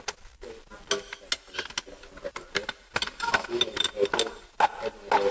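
Soprano saxophone keys clicking and tapping irregularly as the instrument is wiped down with a polishing cloth, with two louder clicks about four and a half seconds in.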